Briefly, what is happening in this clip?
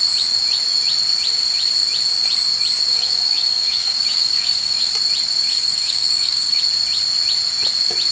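Insects in the surrounding vegetation drone steadily at a high pitch.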